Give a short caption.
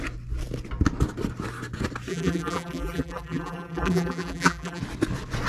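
A cardboard box being opened by hand.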